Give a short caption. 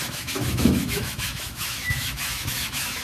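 A wide dyeing brush swept back and forth over a length of cloth stretched taut, its bristles rubbing across the fabric in quick strokes, with a couple of short pauses.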